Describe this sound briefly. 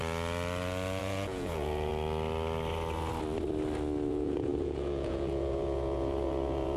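Yamaha R3's 321 cc parallel-twin engine through an M4 carbon fiber full exhaust with the baffle out, accelerating hard and shifting up through the gears: the revs climb and drop in quick repeated sweeps.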